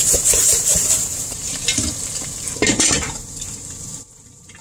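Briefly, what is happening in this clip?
Eggs sizzling in a skillet, with a few sharp knocks of utensils against the pan.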